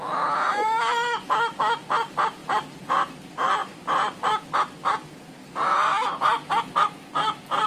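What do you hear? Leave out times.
Domestic hen calling loudly: two long drawn-out squawks.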